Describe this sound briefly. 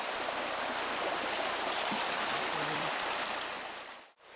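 Shallow rocky stream rushing over stones.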